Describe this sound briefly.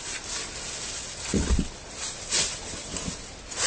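Footsteps shuffling and crunching over dry leaves and loose stones.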